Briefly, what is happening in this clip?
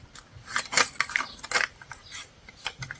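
Plastic housing of a radiator thermostat handled and pried at by hand.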